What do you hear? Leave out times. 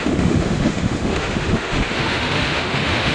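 Wind rushing over a helmet-mounted camera's microphone, mixed with the hiss and scrape of a snowboard running over snow.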